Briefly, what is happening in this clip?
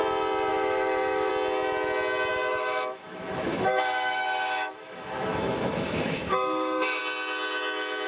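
Nathan K-5LAR24 five-chime locomotive air horn blowing a chord of several notes in a series of long and short blasts with brief gaps. The train's wheels clatter on the rails as the locomotive passes.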